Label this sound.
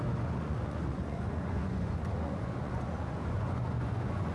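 traffic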